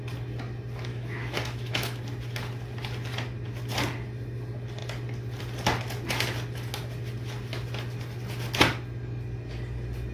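Whitetail fawns suckling on bottle nipples: irregular soft clicks and smacks, one sharper near the end, over a steady low hum.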